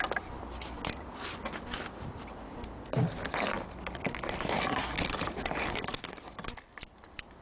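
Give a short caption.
Handling noise: irregular clicks, knocks and rattling as objects are moved about.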